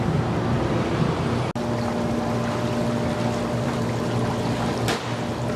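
Water rushing and bubbling in an aerated tank of live squid, with a steady hum underneath. There is a brief dropout about one and a half seconds in and a short click near the end.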